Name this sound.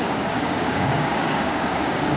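car engine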